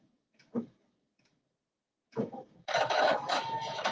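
Husqvarna Viking Designer Topaz 50 embroidery machine sewing a tack-down outline on hooped stabilizer. A few scattered soft ticks come first; about two seconds in, a loud, rapid mechanical run with a steady whine starts and lasts about two seconds.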